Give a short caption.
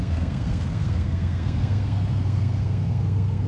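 Car engines rumbling steadily as cars drive past in slow traffic.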